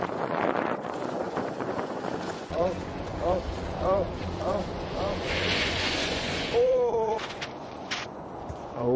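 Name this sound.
skiing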